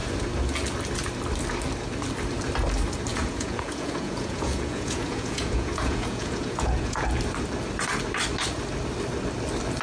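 Stew simmering in a wok while a wooden spatula and chopsticks stir it, with a steady low sizzle and a scatter of sharp taps of the utensils against the wok, most of them in the second half.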